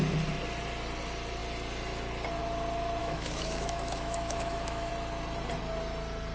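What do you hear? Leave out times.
Gas engine of an Eastonmade hydraulic log splitter running steadily.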